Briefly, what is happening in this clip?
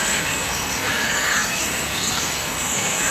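Small birds chirping over a steady hiss.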